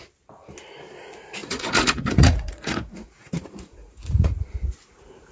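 Irregular knocks and clicks with some rustling between them, the loudest knock about two seconds in and another group about four seconds in.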